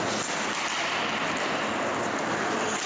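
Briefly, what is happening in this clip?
Loud, steady arena noise at an ice hockey game: skates on the ice and the hall's ambience blend into an even rushing sound, with no single distinct hit.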